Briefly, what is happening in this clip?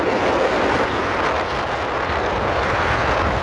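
Road and wind noise of a moving vehicle, heard from inside it while driving.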